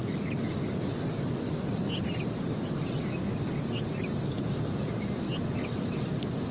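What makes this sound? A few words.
ambience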